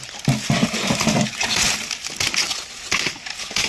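Sharp woody knocks, five of them at uneven spacing, as dry palm wood is struck with a tool.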